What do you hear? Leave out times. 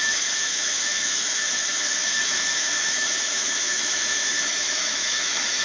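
Band saw machine running steadily: an even, loud hiss with a faint steady whistling tone through it.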